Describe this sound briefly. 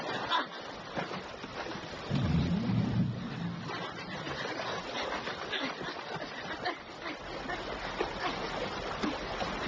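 Whitewater river rushing and splashing.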